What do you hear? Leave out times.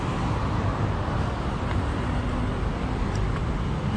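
Busy city road traffic: vehicle engines running and passing over a steady wash of road noise.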